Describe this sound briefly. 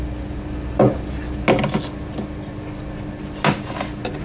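A handful of light clicks and taps as a smartphone circuit board and the phone's plastic housing are handled on a wooden desk, irregularly spaced.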